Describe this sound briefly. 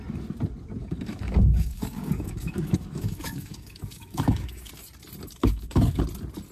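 Handling noise from a person climbing into a car seat with an armful of bags: bags and clothing rustling, keys jangling, and repeated knocks and bumps against the seat and door.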